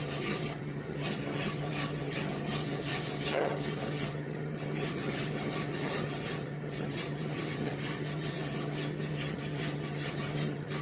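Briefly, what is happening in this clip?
Soft taps and rubbing of fingertips on a tablet touchscreen, in runs of quick light ticks, over a steady low hum.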